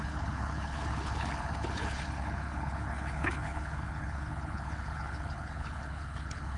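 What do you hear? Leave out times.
A steady low engine-like drone, with light splashing and squelching of hands and feet in shallow muddy water.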